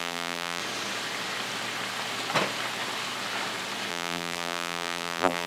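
Eggs and vegetables sizzling steadily in oil in a hot frying pan, with two light knocks about three seconds apart as the pan is handled and stirred.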